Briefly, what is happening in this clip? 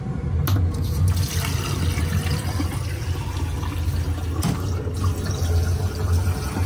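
Water running steadily for most of the stretch, over a low rumble, with a few sharp clicks.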